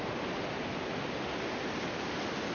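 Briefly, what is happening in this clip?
Steady, loud rushing of whitewater pouring through a class 3–4 river rapid.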